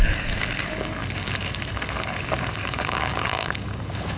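Water poured from a cooking pot into a foil freeze-dried food pouch: a thump as the pour begins, then a steady splashing trickle for about three and a half seconds. The pouch crinkles near the end.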